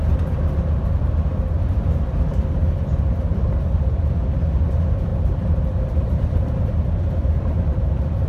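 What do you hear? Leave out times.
Scania CN230UB (Omnicity) single-decker bus driving at a steady speed, heard from inside the passenger saloon.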